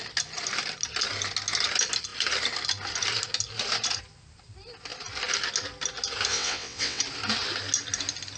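Plastic pull-along toy rolled back and forth across paving by a toddler's hand, its wheels and inner mechanism making a fast clicking rattle. The rattle stops for about a second halfway through, then starts again and dies away near the end.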